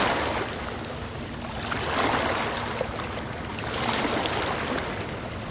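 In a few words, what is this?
sea waves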